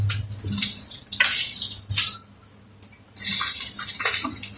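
Vegetables sizzling in a hot frying pan on a gas burner as they are stirred, a high hiss that comes in patches and cuts out briefly a little past halfway.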